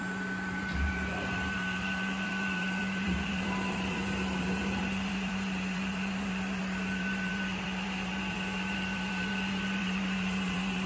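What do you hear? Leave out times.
CNC machine's circular saw blade running and cutting along a Japanese cedar slab.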